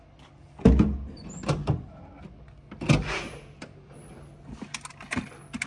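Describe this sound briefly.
A car's open rear hatch being handled.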